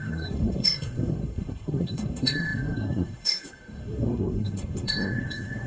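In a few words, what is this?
swing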